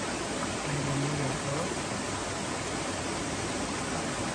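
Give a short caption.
Mountain stream water rushing steadily over rocks, a constant even hiss.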